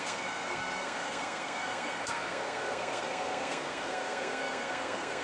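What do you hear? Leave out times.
Steady mechanical whir of an inclined-tower funicular cabin running along its track, heard from inside the cabin, with a few faint steady high tones.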